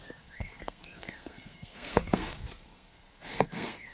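Kitchen knife slicing through an aubergine, each cut ending in a knock of the blade on a wooden chopping board; two main cuts, around the middle and near the end.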